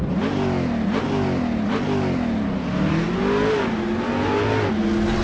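A car engine revving: a few short revs that rise and drop back, then a longer climb in pitch through the middle, settling into a steadier note near the end.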